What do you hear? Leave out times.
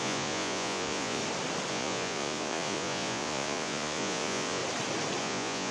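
Shallow river rushing over stones and rapids, a steady rush of water.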